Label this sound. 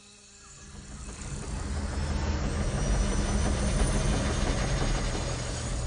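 washing machine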